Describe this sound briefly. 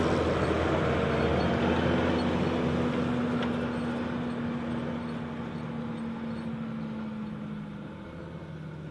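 Large farm tractor's diesel engine working hard under load, hauling a heavy trailer.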